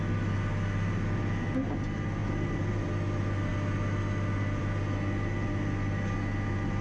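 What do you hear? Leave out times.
Massey Ferguson 6480 tractor's diesel engine running steadily under load while driving the PTO of a fertiliser spreader, heard from inside the cab as a deep, even drone with a thin steady whine on top.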